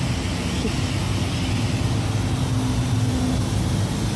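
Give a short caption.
Steady low hum with an even hiss from machinery running at a self-serve car wash.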